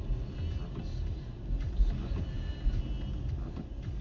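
Low, steady rumble of a car driving slowly on a wet road in rain, heard from inside the cabin through a dashcam microphone, with scattered light taps; the loudest taps come about two seconds in and just before three seconds.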